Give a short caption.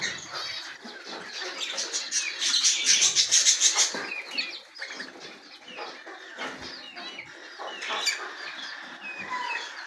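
A hen clucking in a wire cage, with small cage birds chirping all around.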